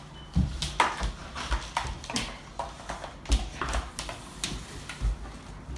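Broom bristles scraping and swishing over a hard tiled floor while a St Bernard puppy bites and tugs at the broom head. Irregular scrapes, knocks and clicks, with a couple of low thumps.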